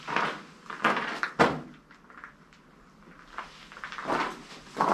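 Footsteps: a few steps roughly half a second apart, a pause of about two seconds, then a few more steps.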